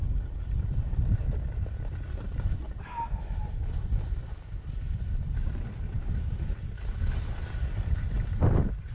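Wind buffeting a GoPro camera's microphone, a steady low rumble. A short high tone sounds about two and a half seconds in, and a louder thump comes near the end.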